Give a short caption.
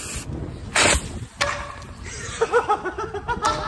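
Aerosol can hissing steadily as it sprays into a bottle.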